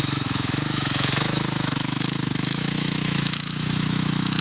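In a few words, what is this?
motorcycle engine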